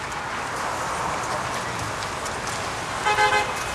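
Steady outdoor background hubbub, then about three seconds in a short horn toot lasting about half a second, the loudest sound here.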